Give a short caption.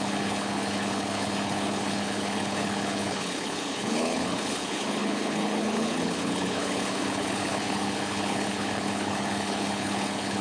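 Mack CV713 dump truck's diesel engine idling.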